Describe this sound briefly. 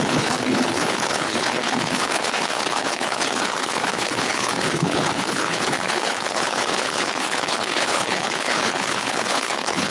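Steady heavy rain falling on grass, leaves and yard, a constant even hiss.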